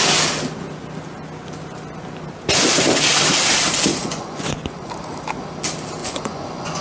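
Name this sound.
play tunnel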